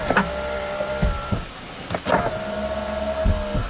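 Electric folding door mirror motor of a Kia Stonic, heard faintly from inside the cabin. It runs twice, with a switch click at the start of each run and a steady, even hum lasting about a second and a half: the mirror folding in and then back out.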